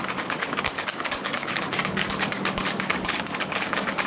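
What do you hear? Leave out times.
Rapid, continuous clatter of several horses' hooves on asphalt as they come down the road at a fast four-beat rack.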